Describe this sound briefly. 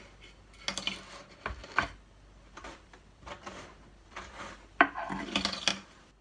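Carded wool being pulled and torn off the large drum of a hand-cranked drum carder, in several short scratchy bursts with a few knocks.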